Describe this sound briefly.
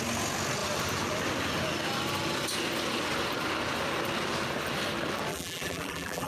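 Urban street noise: road traffic running past with a low engine hum and people talking in the background.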